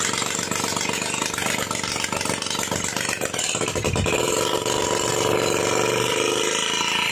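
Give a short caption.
Handheld electric demolition hammer running, chiselling into concrete with a steady rapid rattle.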